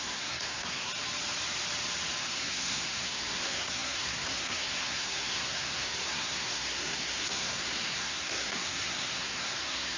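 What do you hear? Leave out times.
Vacuum hold-down system of a 2020 Eastman C125 textile CNC cutting table running.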